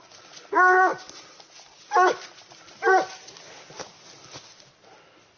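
Leashed hunting hound baying on the trail of wild boar: four loud, short, pitched barks about a second apart, then two fainter ones.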